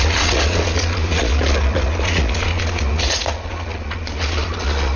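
Clear plastic packing tape being peeled and torn off a cardboard box by hand, a run of irregular small clicks and rustles.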